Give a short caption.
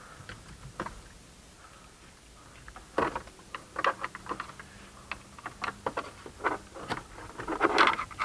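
Cables being fed and pulled through a car's plastic dashboard trim by hand: scattered light rustles, taps and clicks.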